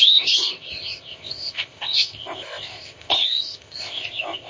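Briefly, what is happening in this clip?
Small cage birds chirping and chattering in a steady stream of quick, high calls, with a few brief rustles or wing flaps among them.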